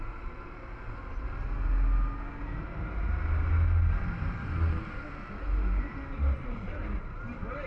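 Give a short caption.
Onboard running noise of an electric Power Wheels-based racing kart lapping the track, with its motor and wheels running steadily.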